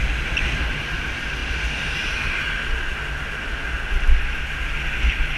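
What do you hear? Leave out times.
Wind buffeting the microphone while riding along a roadside path, over a steady high hum.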